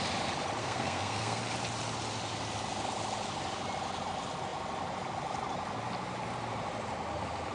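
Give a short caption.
Road traffic: minibus engines running as vehicles crawl over a broken, potholed road surface, with a steady hum underneath.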